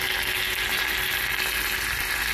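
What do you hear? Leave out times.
Salmon fillets frying in butter in a nonstick pan.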